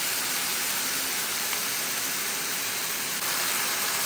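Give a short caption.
Chilli chicken stir-fry with vegetables sizzling steadily in a hot pan on high heat.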